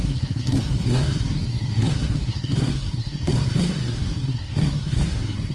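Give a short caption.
Ducati XDiavel S's 1262 cc L-twin engine idling.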